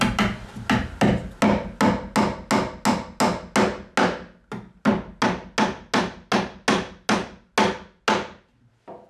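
Claw hammer driving nails into a wooden nesting box: a steady run of sharp, ringing blows, nearly three a second, with a brief break about halfway through before the strikes carry on and stop about a second before the end.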